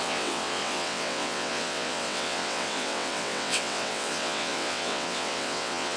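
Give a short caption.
Steady rushing of a flowing stream.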